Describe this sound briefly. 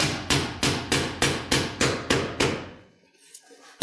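Claw hammer driving nails through aluminum fascia into the wooden subfascia.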